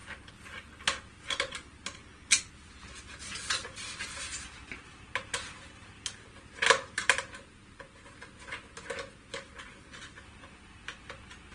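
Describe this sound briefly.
Irregular small clicks and light plastic knocks as a Torx screwdriver turns out screws from a Dyson V7 cordless vacuum's plastic cyclone housing and the part is handled.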